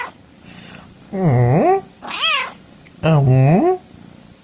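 Bengal kitten giving short, high-pitched meows about three times, taking turns with a man's lower, longer imitated "meow" calls twice in between.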